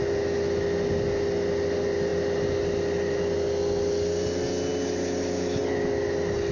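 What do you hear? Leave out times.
Upright vacuum cleaner's motor running steadily with a constant whine and a rush of air.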